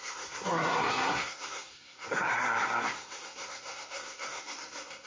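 A bare reciprocating-saw blade, held by hand, sawing back and forth through the end of a toilet closet bolt, a steady rasping rub of quick strokes as the cut nears its end. Twice a man's voice gives a drawn-out strained sound with the effort, about a second in and again at about two and a half seconds.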